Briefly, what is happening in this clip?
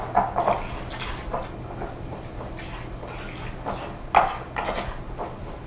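Fingers rubbing butter into flour and sugar in a glass mixing bowl to make a crumb topping: faint rustling and scattered soft clicks, over a low steady hum.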